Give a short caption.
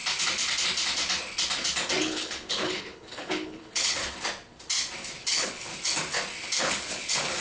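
Chain running over a Shimano CUES U6000 11-speed Linkglide drivetrain as the crank is spun by hand, with bursts of rapid clicking and rattling alternating with stretches of steady chain noise. The chain is being shifted several cogs at once toward the smaller cogs, and it moves only as it reaches each shift ramp, which is why the downshifts are slow by design.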